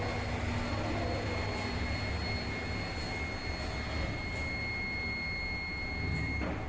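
Hitachi freight elevator car travelling down: a steady low rumble with a thin high-pitched whine, the whine cutting off near the end.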